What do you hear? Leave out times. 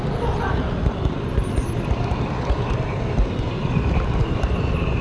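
Rumble and clatter of an HO scale model train running along its track, heard from a camera riding on the train, with the chatter of visitors in the hall.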